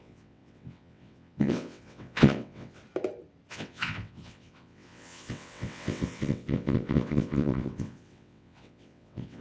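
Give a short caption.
Intermittent crinkling of a paper tea-box liner and plastic packaging as loose black tea leaves are poured into a plastic canister, with knocks of plastic containers being set down on a table.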